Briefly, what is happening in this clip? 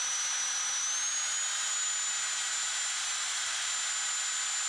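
Bare vacuum-cleaner motor running on 110 V mains, a loud high whine over a rushing noise. Its pitch steps up and down as it is switched between low and high speed.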